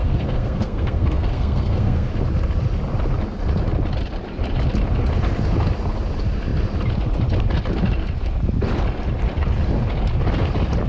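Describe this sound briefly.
Heavy wind buffeting a bike-mounted or helmet camera microphone during a fast mountain-bike descent, with many short clicks and rattles from the bike and tyres over rough trail.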